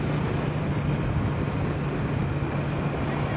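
A motor vehicle's engine running at a steady pitch on the move, its low hum under heavy wind rushing over the microphone.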